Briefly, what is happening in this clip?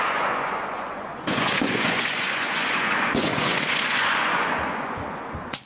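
Sniper rifles firing on an open range.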